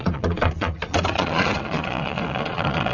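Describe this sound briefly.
Waves from a passing boat's wake slapping the hull of a small five-metre boat (Safter 500 Kabin): a run of knocks and clatters.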